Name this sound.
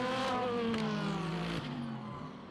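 race car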